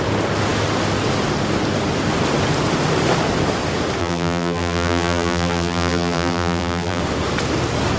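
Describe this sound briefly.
Rough inlet waves and surf rushing, with wind buffeting the microphone and a low steady hum underneath.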